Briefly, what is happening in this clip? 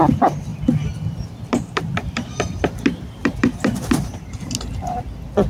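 Hens pecking cracked corn off a plastic chair seat: many quick, sharp beak taps.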